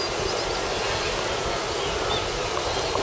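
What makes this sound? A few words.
RC plane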